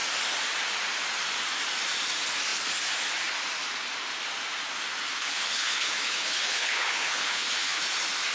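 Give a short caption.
CAF Urbos 3 tram passing close by, its wheels and running gear making a steady hiss that swells and eases a little as the cars go past.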